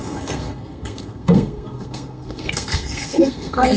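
Cutlery clinking against plates and dishes while people eat, with a sharp clink about one and a half seconds in and another just past three seconds.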